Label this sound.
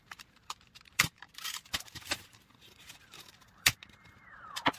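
heat gun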